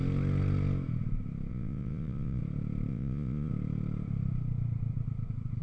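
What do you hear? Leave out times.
Motorcycle engine running while riding.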